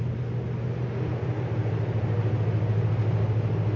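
Steady low mechanical hum, like a building's ventilation or heating fan, growing slightly louder as it goes.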